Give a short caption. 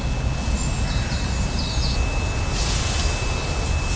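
Woodland ambience: small birds calling with short, high chirps scattered through, over a steady low rumble, with a few brief rustles.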